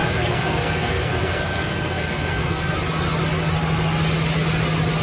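Woodmaster WM-1500-3CNC three-head CNC mortising machine running steadily, with a continuous motor hum as its three spindles cut mortises into pine workpieces.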